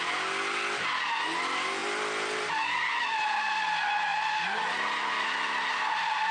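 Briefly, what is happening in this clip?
BMW M5 drifting, heard from inside the cabin: the engine revs rise and fall again and again as the rear tyres squeal.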